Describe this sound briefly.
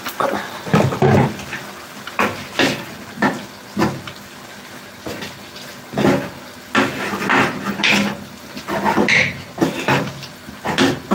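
Wooden spatula stirring squid adobo in a frying pan, scraping and knocking against the pan in quick, irregular strokes.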